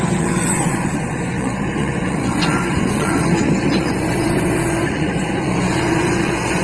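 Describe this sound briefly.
John Deere 60G compact excavator working, its diesel engine running steadily under load.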